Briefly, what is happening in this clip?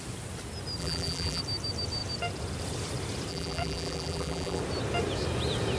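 Wind and road noise on a car-mounted camera as the car drives along.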